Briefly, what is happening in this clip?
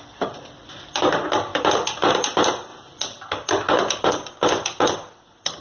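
Metal teaspoon clinking against the inside of a drinking glass while stirring buttermilk.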